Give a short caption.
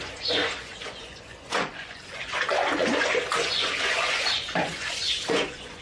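Clothes being scrubbed by hand with soap and water on a lavadero washboard sink: repeated wet rubbing strokes, with a few sharp knocks.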